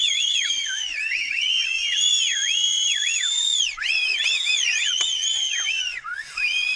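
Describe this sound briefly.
A crowd whistling: many overlapping shrill whistles swooping up and down and warbling.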